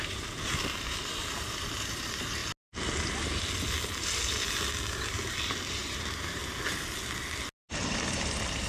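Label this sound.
frying meat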